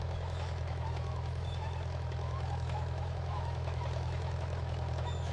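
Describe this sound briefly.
Old crawler tractor's engine running steadily while it pulls an implement, its low, even beat growing gradually louder as the tractor comes closer.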